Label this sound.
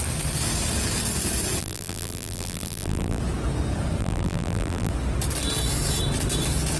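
MIG welder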